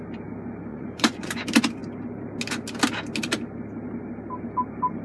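A run of sharp clicks from the car's controls being worked, then, about four and a half seconds in, the BMW X5's parking sensor warning starts: a high beep repeating evenly about four times a second, as reverse is engaged and the parking sensors and camera come on.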